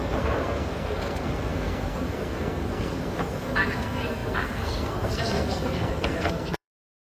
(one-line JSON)
{"title": "Areos, Athina, Greece - Hadrian's Library", "date": "2021-10-29 19:30:00", "description": "Standing in one of the busiest locations of Hadrian's Library, during a rush hour.", "latitude": "37.98", "longitude": "23.73", "altitude": "69", "timezone": "Europe/Athens"}